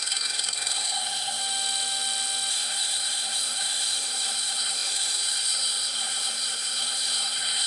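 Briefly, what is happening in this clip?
Metal lathe running steadily while turning a bicycle sprocket down to width, a whine made of many steady tones.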